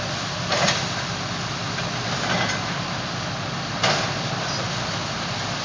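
Excavator working a debris pile: a steady diesel engine hum, with three short crunching scrapes of debris about a second and a half, two, and four seconds in.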